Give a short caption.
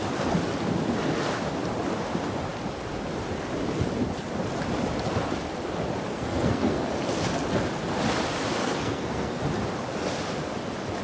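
Wind buffeting the microphone over choppy sea waves washing against the shore: a steady rushing noise with a few louder gusts.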